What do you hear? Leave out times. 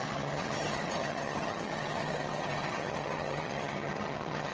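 CN freight train rolling past close by.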